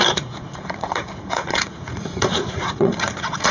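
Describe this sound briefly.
Plastic back cover and battery of a Samsung Galaxy S II T989 phone being handled to take the battery out. There are many sharp, irregular clicks and snaps, with a few short scratchy rubs of fingers on plastic.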